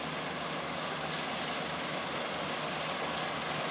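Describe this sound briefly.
WORLD 4LZ-2 combine harvester with its 90 hp engine running steadily under load while cutting and threshing wheat, a constant hum and rattle that grows gradually louder as the machine comes closer.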